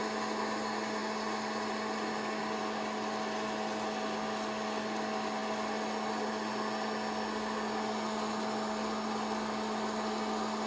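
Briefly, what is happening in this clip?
Hot-air popcorn popper running: its fan blows a steady rush of air over a constant low hum.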